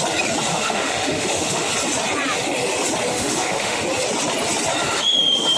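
KRL commuter electric train passing close at speed: a loud, steady rumble with rapid wheel clatter over the rails. A brief, steady high tone sounds near the end.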